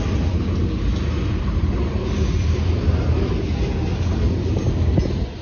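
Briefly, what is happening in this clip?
Freight train rolling past: a steady rumble of wheels on the rails.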